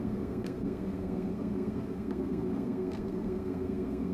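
A 3D printer running mid-print, its motors and fans making a steady mechanical hum, with a few faint clicks as the LCD controller's rotary knob is pressed and turned.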